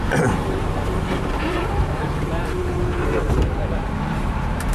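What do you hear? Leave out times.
Car engine idling with a steady low hum.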